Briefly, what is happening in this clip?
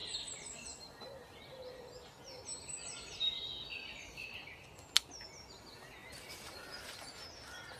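Several small woodland birds calling and singing, with short high chirps and twitters overlapping in bursts.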